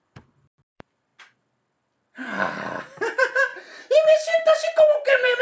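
A man's voice, voicing an old-man puppet, making wordless vocal sounds. It starts about two seconds in with a breathy rush, then goes into long, held tones.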